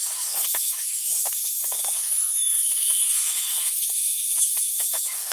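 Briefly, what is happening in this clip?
Electric angle grinder with a cutting disc cutting into a flat steel piece: a loud, high screech with a wavering whine as the disc bites.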